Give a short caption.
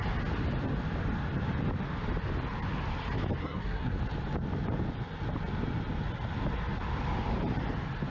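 Wind rushing over the microphone of a camera on a moving bicycle, with cars passing several times, each rising and fading.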